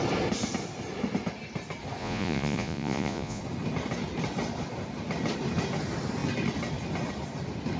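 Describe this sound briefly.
Bangladesh Railway Intercity passenger train passing close by on the track: a loud, steady rumble of locomotive and coaches, with many short high-pitched squeals and clatters from the wheels on the rails.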